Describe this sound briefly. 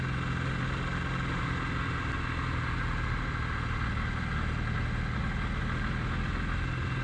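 A vehicle engine running steadily at an even pace, with a steady hiss of road or wind noise above it.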